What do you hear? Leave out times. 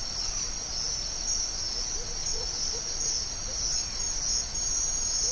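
Chorus of crickets chirping: a steady, high, fast-pulsing trill that carries on unbroken, with a few faint, short lower chirps scattered through it.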